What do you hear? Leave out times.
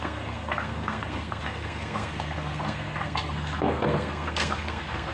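Coconut-milk fish curry simmering and bubbling in a pan.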